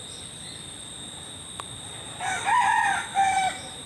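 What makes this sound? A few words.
chicken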